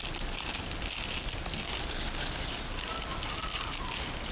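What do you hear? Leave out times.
Crepe paper crinkling and rustling in the hands as petals are wrapped around a wire stem to build up a paper rose, a steady rustle full of small crackles.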